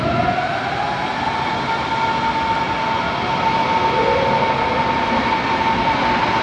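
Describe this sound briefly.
Electric train running through a station, its traction motors giving several rising whines over steady wheel and rolling noise.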